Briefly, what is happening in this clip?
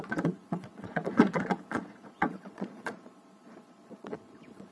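Quails moving about in a cardboard box, their feet and beaks making a busy run of quick taps and scratches on the cardboard and straw.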